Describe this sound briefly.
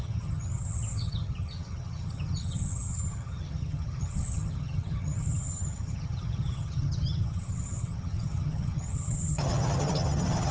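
Outdoor ambience: a steady, high, finely pulsing insect trill like crickets over a low background rumble.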